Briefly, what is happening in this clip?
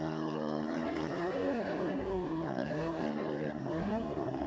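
Dirt bike engine being ridden hard, revving up and down over and over, its pitch climbing and dropping with throttle and gear changes.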